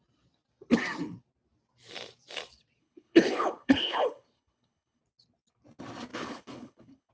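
A woman coughing: a loud cough about half a second in, a few more between about two and four seconds in, then a rougher, noisier stretch of coughing or throat clearing near the end.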